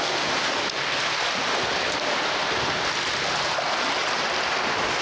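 Water splashing continuously as swimmers thrash and kick in a swimming pool.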